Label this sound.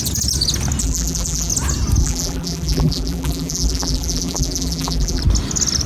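bird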